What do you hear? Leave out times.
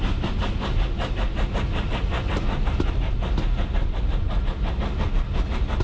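LMS Jubilee class 4-6-0 steam locomotive 45596 Bahamas working hard as it pulls its train away, the three-cylinder exhaust beating in a rapid, even rhythm over the coaches running on the rails. It is heard from an open window of one of the carriages it is hauling.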